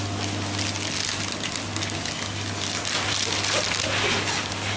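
Thin plastic carrier bag crinkling and rustling in scattered soft bursts as it is pushed about, over a steady low hum.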